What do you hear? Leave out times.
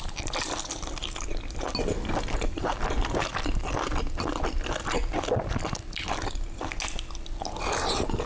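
Close-miked chewing and biting of large stuffed buns, a dense run of irregular short mouth clicks.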